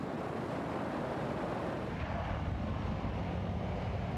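Radial engines of a PBY Catalina flying boat running steadily with the propellers turning: a steady low drone under a broad rushing noise.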